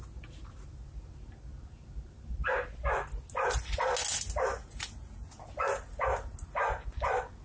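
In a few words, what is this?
dog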